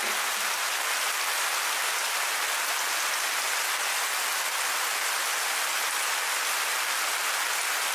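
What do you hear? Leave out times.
Steady rain falling on the tarp flysheet overhead and the wet grass around it.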